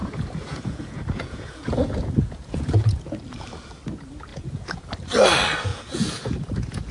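Lake water lapping and knocking against a small boat's hull, with light wind. About five seconds in comes a short, louder breathy vocal sound.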